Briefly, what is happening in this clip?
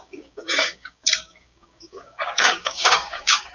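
A person chewing food close to a microphone.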